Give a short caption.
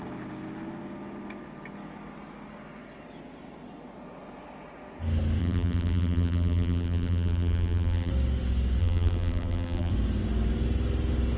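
Mercedes-Benz G500's 4.0-litre V8 petrol engine working under load as the SUV crawls up a steep ramp, its pitch rising and falling with the throttle.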